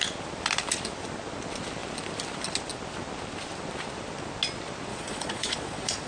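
Metal ratchet buckle and hook of a ratchet strap clicking and clinking as they are handled: about ten sharp, irregular clicks, a quick cluster of them about half a second in.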